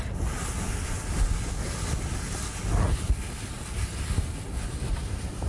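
A hand stirring and mixing a bowlful of folded paper slips in a glass bowl: steady rustling with a low rumble underneath.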